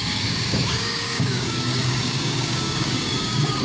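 Makita cordless drill with a small bit drilling a pilot hole through a fiberglass flange for a screw: a steady high motor whine that picks up speed about a second in, then winds down and stops at the end.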